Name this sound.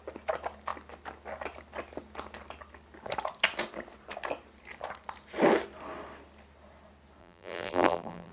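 eating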